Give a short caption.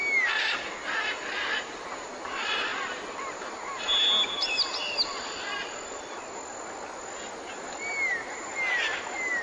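Several birds chirping and calling off and on over a steady outdoor hiss.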